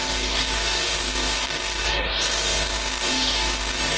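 Steady electrical hum from a public-address system: a constant buzzing drone of several even tones with a light hiss behind it.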